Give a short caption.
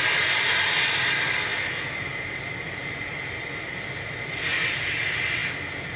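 Onboard sound system of a Lionel Legacy Nickel Plate Road 2-8-2 Mikado model steam locomotive, standing still and playing a recorded steam hiss during its Sequence Control routine.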